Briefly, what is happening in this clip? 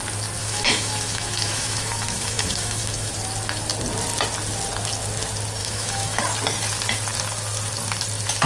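Peeled okra pods, okra seeds and cumin frying in hot oil in a kadhai, stirred with a spatula that scrapes and taps the pan now and then.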